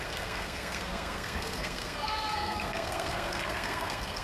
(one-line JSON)
{"title": "Stolbergallee, Paderborn, Deutschland - Über Wasser am Rothebach", "date": "2020-07-12 18:00:00", "description": "where\nyou are not supposed\nto go\nbut unter\nthe most beautiful play of\nwater and light\na bridge\nbetween\npleasure and pleasure\neven the dogs\nwon't notice you", "latitude": "51.73", "longitude": "8.75", "altitude": "108", "timezone": "Europe/Berlin"}